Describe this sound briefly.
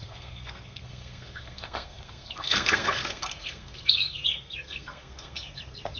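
Backyard chickens clucking.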